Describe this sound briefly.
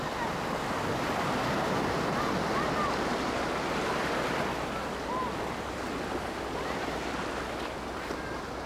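Sea surf: waves rushing in and drawing back.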